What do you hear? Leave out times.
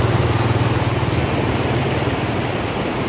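Steady rush of water pouring through open sluice gates and churning below the dam.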